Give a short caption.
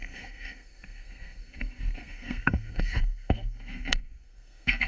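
River water sloshing and splashing around a landing net pushed through the current, with repeated sharp knocks and clunks from the net and gear being handled.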